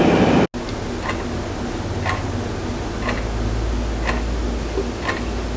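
A wall clock ticking, one sharp tick a second, six ticks in all, after a brief stretch of room hiss that cuts off abruptly.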